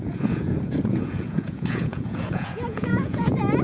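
Fast skating on lake ice: a steady low rushing and scraping of skate blades, with wind on the microphone. Near the end come a few high cries that glide up and down.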